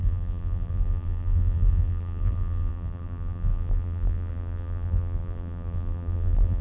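2002 Ford Thunderbird's 3.9-litre V8 idling steadily, a low exhaust rumble heard from behind the car, with a sharp click near the end.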